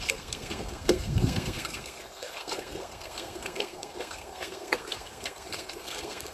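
Small waves on a lake lapping and splashing against the shore in quick irregular splashes. About half a second in there is a sharper knock, and a low rumble, like wind on the microphone, that dies away.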